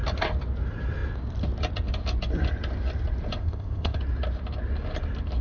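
Brass caps being unscrewed by hand from a mini-split outdoor unit's service valves: small metallic clicks and scrapes of brass on brass, over a steady low hum.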